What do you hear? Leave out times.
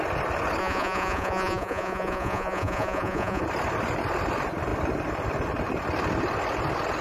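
Tractor engines running steadily at work in the field, with a couple of brief knocks from the machinery.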